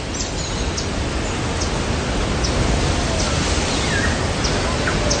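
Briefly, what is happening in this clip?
Small birds chirping over a steady outdoor background noise, the whole fading in gradually.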